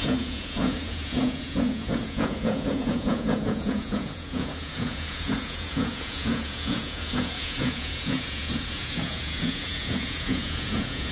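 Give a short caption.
Steam locomotive No. 85 Merlin, a three-cylinder compound 4-4-0.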